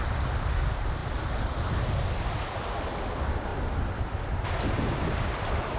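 Small waves washing through the shallows at a beach, with strong wind buffeting the GoPro's microphone as a steady low rumble.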